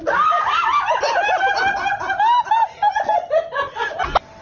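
High-pitched, hard laughter in quick repeated bursts, cutting off suddenly near the end.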